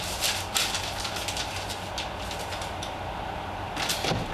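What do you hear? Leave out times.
Steady low hum and rumble.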